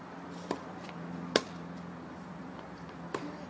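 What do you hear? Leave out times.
Tennis ball being struck by rackets and bouncing on a hard court during a rally.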